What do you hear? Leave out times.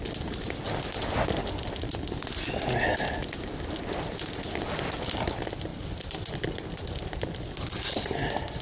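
Small campfire of dry kindling crackling, a steady scatter of sharp clicks, with sticks of split kindling being handled and laid on the fire.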